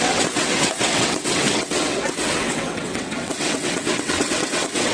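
Spectators clapping, sharp claps several times a second, over crowd chatter in the hall.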